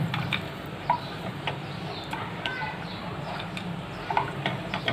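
Wooden spatula stirring almonds and cashews fried in hot ghee in a nonstick pan: scattered light clicks and scrapes over a faint steady hiss.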